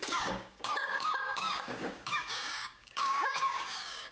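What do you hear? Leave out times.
A boy coughing and gagging loudly, in a run of sudden strained fits, some drawn out into voiced retching: a staged choking fit after eating the joke 'poisoned' pancake.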